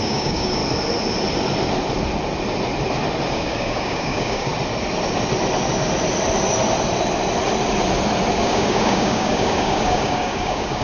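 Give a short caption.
Tobu 50050 series electric train running past the platform.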